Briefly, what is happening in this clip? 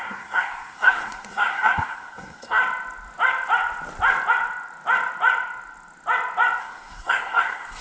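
A tree-barking hunting dog gives steady stand-barking, the rapid, rhythmic baying that holds a capercaillie hen up in a pine.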